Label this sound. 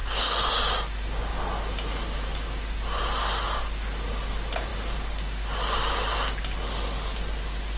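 breathing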